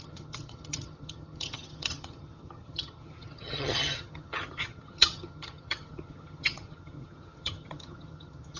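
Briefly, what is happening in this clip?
Close-up eating sounds: boiled shellfish shells cracked and peeled by hand in many small sharp clicks and crackles.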